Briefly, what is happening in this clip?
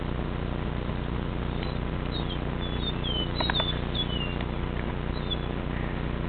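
A small frog squeaking in distress as a cat eats it alive.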